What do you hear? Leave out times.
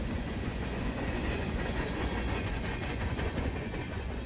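BNSF freight train of double-stack containers and boxcars rolling past at track side, a steady loud rumble of cars and wheels on rail.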